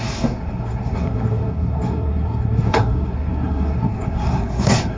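Unboxing handling noise: two sharp clicks about two seconds apart, the second one louder, over a steady low hum.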